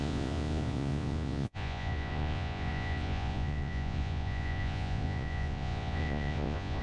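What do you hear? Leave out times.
Gleaner combine harvesters running while harvesting, in several clips cut together: a steady machine drone of engine and threshing gear whose pitch changes at each cut.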